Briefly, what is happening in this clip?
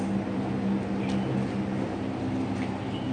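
A steady low mechanical hum, as of a motor or fan running.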